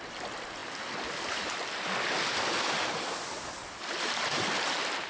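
Small waves washing up onto a sandy beach: a faint hiss of surf that swells twice as the water runs in.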